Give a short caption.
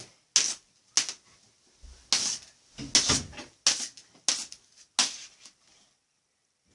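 Plastic toy lightsabers clacking against each other in a sword fight: about a dozen sharp, irregular clacks.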